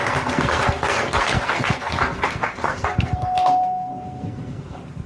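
Audience applauding, many hands clapping, thinning out and dying away over the last couple of seconds. A single steady high tone sounds for about a second and a half midway.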